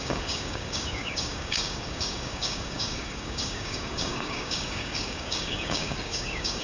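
A disposable lighter gives one sharp click as it is struck, about one and a half seconds in. Behind it is outdoor ambience with birds and a regular high chirping pulse about three times a second.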